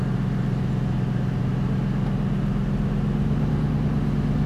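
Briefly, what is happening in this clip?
A four-wheel drive's engine running steadily under heavy load as the vehicle strains against a tow strap in sand.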